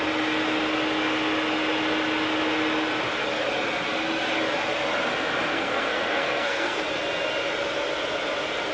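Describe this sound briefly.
Handheld hair dryer blowing steadily as it is worked through long hair with a round brush, its motor tone wavering slightly as the airflow changes.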